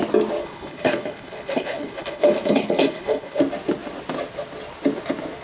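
Silicone pastry brush knocking and scraping against the inside of a corrugated metal loaf pan as nonstick coating is brushed into the sides and corners, giving irregular light clicks and knocks, some ringing briefly.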